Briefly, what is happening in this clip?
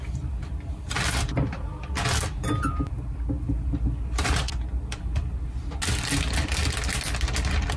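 Kitchen handling sounds: scattered light knocks and clicks.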